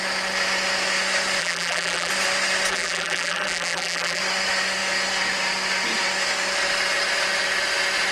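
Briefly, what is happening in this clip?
Countertop blender running as it purées pears, tofu and water into a thick smoothie.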